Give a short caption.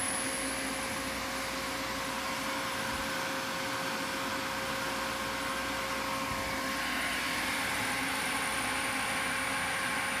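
New electric motor on a bulk tank washer pump running steadily with a constant hum and a faint high whine.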